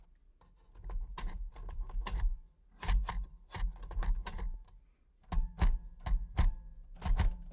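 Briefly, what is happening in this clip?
Manual typewriter keys and typebars striking in quick clusters, with deep thuds, picked up by a magnetic contact microphone on the machine's metal frame.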